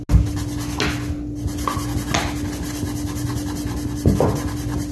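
Light rubbing and scraping on round metal cake pans full of batter, with a paper towel wiping the pan rims, and three light sharp knocks about one, two and four seconds in.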